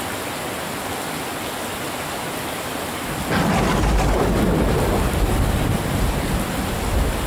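Heavy rain falling steadily on corrugated metal roofs, with a clap of thunder about three seconds in that rumbles on and slowly fades.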